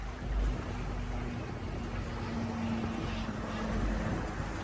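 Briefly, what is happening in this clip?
A motorboat under way: the engine's steady low hum under wind on the microphone and water rushing past the hull.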